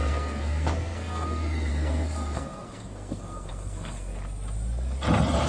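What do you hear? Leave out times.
CAT 950 GC wheel loader's diesel engine running and rising and falling in pitch as the loader pushes and levels crushed basalt.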